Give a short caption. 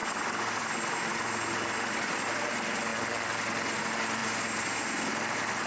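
Two British Army AW159 Wildcat helicopters running close by, one landing beside the other. Their twin turboshaft engines give a steady high turbine whine over the continuous rotor noise.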